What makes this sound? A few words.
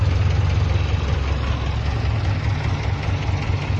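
tractor engine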